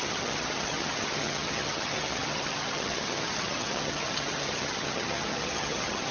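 Mandakini River's fast mountain current rushing below the bridge: a loud, steady wash of water noise.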